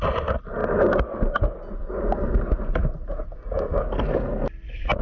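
Underwater sound picked up by a submerged camera: muffled rushing and churning of water with a low rumble and many sharp clicks, from a spearfisher swimming and moving through the water.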